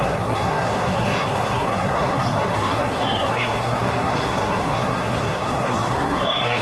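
Large flock of waterfowl calling on the water: a steady background chorus with short, higher calls scattered through it and a brief cluster of calls about six and a half seconds in.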